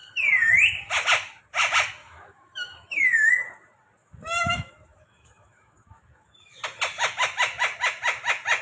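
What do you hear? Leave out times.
Green ring-necked parakeet calling: a string of squawks and whistled rising and falling glides.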